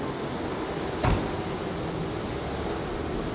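A car door, the Dodge Demon's driver door, shutting once with a single sharp thud about half a second in, over a steady background hum.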